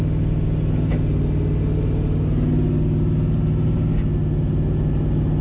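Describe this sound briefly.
2003 Ford Mustang Mach 1's supercharged V8 pulling the car along at a steady cruise. Its pitch holds nearly level after picking up speed.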